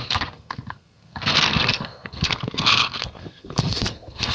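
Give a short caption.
Handling noise around plastic toy trains and track.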